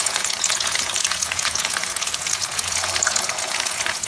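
Potato-stuffed bread rolls deep-frying in hot refined oil: a steady sizzle full of small crackles and pops.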